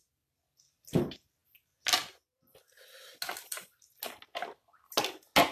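Short wet squelches and cracks, several separate ones a second or so apart, as cooked lobster shells are pulled apart by hand.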